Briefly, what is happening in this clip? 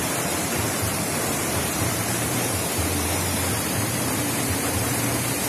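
Steady, dense rush of a waterfall.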